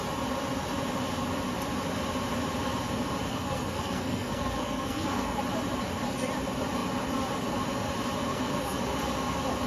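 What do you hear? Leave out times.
Oil sizzling steadily in a large wok as battered chunks deep-fry, a mesh skimmer stirring through them, over a steady low rumble.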